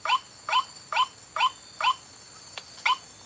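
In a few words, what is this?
waterhen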